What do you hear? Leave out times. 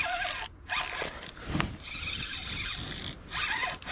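Fishing reel cranked in repeated short bursts, its gears whirring and clicking, as a hooked bass is reeled in.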